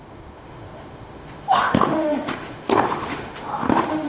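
Tennis ball struck by rackets three times, about a second apart, as a serve and rally begin on a clay court, with a brief voice sound around the first hits. Before that, a hushed stadium.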